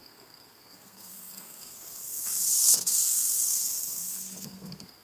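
2004 Chevrolet Tahoe rear wiper on its final test sweep after the motor's reinstallation. A swishing hiss builds from about a second in, peaks with a sharp click near the middle, and fades away by about five seconds.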